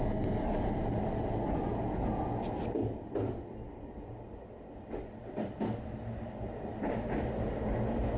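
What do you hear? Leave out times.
Running noise of a Meitetsu 3500 series electric train heard from just behind the cab: a steady low rumble with scattered clacks of wheels on the rails.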